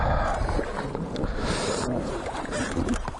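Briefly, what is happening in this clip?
Shallow stream water splashing and rushing in uneven surges, with the dirt bike's engine stalled and silent.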